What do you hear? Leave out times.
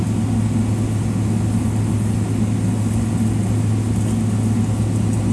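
Cabin noise of a Boeing 777-300ER taxiing, its GE90-115B engines running at idle thrust: a steady low hum with a faint high whine over it.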